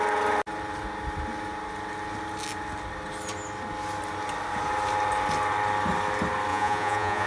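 Electric meat grinder's motor humming steadily, cut off abruptly about half a second in. After it comes quieter background with a few light knocks.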